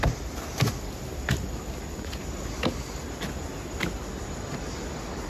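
Footsteps climbing wooden plank steps: a string of sharp footfalls at uneven spacing, some close together and some a second or more apart.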